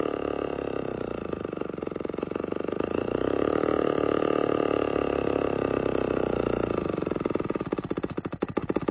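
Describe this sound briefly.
Vintage two-stroke chainsaw running.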